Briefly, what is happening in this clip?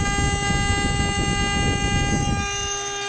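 CNC router spindle running with a steady, even-pitched whine while an end mill cuts a slot in metal plate, with a rough cutting noise under the whine.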